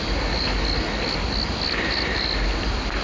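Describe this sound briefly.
Insects chirping in a steady, pulsing high trill.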